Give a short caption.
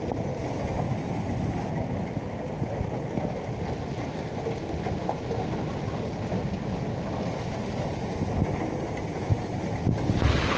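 Hailstorm: hailstones pelting the paved lane and walls in a dense, steady patter, with sharp clicks from single stones.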